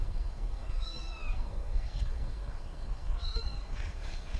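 Kitten mewing twice, two short high-pitched mews a couple of seconds apart, over a steady low rumble.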